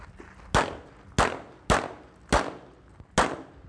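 Six pistol shots fired in quick succession, about half a second to a second apart, each a sharp crack with a short ringing tail.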